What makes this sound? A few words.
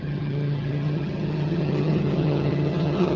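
engine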